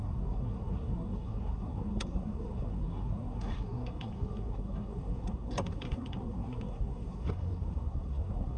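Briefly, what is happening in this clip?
Boat outboard motor idling with a steady low rumble.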